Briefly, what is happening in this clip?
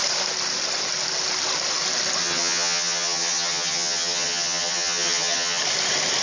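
Steady rush of water pouring and splashing into a koi pond, aerating the surface into bubbles and foam, with a faint steady hum underneath.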